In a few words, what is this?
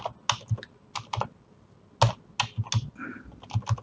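keyboard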